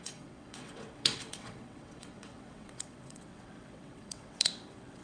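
Small sharp clicks and taps of Lego plastic pieces being handled and pressed together by fingers, a scattered handful with the loudest about a second in and a quick double click near the end.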